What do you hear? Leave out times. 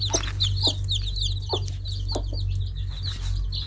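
A brood of newly hatched domestic chicken chicks peeping, many high-pitched cheeps in quick succession throughout.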